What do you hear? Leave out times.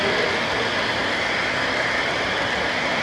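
H0-scale model trains running on the layout: a steady rolling noise of wheels on the track.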